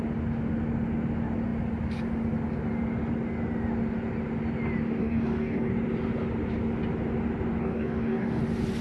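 A yacht's inboard engine running steadily, a constant low hum, while the boat motors slowly across calm water. A hiss joins near the end.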